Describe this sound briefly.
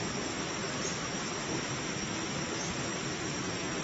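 A steady chorus of insects buzzing high.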